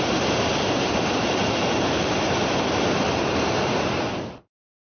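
Hot-air balloon propane burner firing in one long, steady rushing blast while the envelope is heated upright; it cuts off suddenly about four and a half seconds in.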